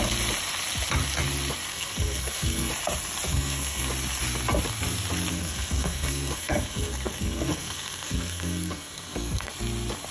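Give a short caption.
Pork ribs and sausages sizzling in a frying pan of sautéed onion, carrot and celery, stirred with a wooden spoon that knocks against the pan now and then.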